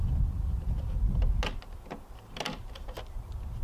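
Wind rumbling on the microphone, easing a little past halfway, with a few sharp clicks and taps as a sheet of wax foundation is pressed into the groove of a wooden Langstroth frame.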